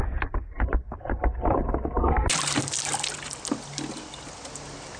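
Muffled water churning and bubbling with many quick small pops and a low rumble, from the burst of air and confetti just fired out of a confetti cannon under water. About two and a half seconds in it cuts off abruptly to a much quieter background.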